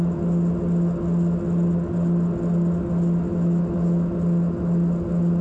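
Let L-410 UVP-E20 turboprop engine and propeller heard from inside the cabin in climb: a loud, steady low drone with a regular throbbing beat about twice a second.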